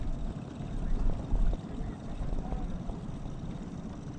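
Mercury 15 hp outboard motor running with a steady low drone, pushing a small aluminium boat through floodwater.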